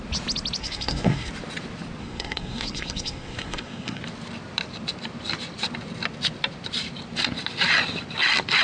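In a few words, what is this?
chopping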